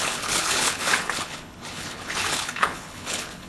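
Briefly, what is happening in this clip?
Clear plastic packaging bag crinkling and rustling in irregular bursts as the cables inside are handled and pulled out.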